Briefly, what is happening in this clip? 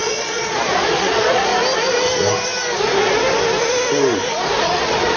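Several 1/8-scale nitro RC buggy engines racing together, their high-pitched whine rising and falling as the cars throttle up and slow through the corners.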